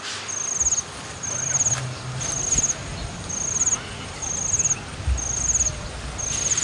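An insect calling in a steady rhythm: short, high-pitched buzzy chirps, each made of rapid pulses, repeating about once a second. Faint rustles and a couple of soft low thumps come through under it near the end.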